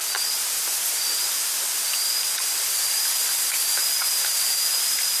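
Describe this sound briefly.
Close eating sounds, scattered sharp clicks of chewing and of a spoon against a small sauce bowl, over steady forest ambience.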